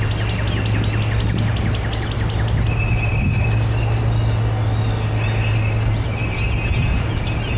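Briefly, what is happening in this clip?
Wild songbirds singing.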